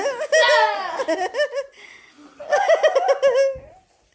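Young children laughing in two bouts, the second a quick run of ha-ha pulses about two-thirds of the way in.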